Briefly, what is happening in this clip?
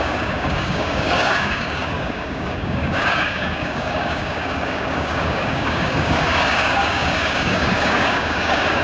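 Liebherr scrap material handlers' diesel engines and hydraulics running steadily, with scrap metal clattering and crashing in the grapples several times.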